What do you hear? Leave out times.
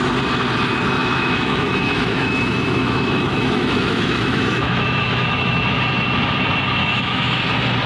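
Maize harvesting machinery running steadily: a Krone forage harvester chopping corn, with a John Deere tractor pulling the silage trailer alongside.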